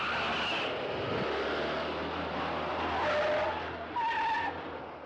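Citroën 2CV taken fast through bends, its tyres squealing in several short screeches over the low hum of its engine.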